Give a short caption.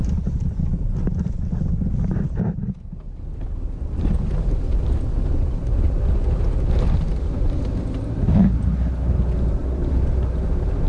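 Vehicle driving over a rough gravel and rock road: a steady low engine and road rumble with wind buffeting the microphone and small knocks and rattles from the stones.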